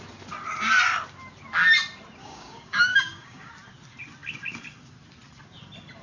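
Chickens calling: three loud, short squawking calls about a second apart near the start, then a few softer clucks midway.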